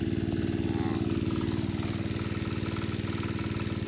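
Small engine driving a water pump, running steadily at a constant speed.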